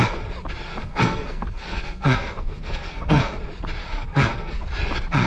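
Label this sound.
runner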